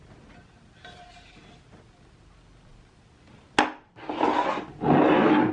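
Glass whisky bottles and a metal flask handled on a wooden table: a sharp knock about three and a half seconds in, then louder rubbing and sliding noise.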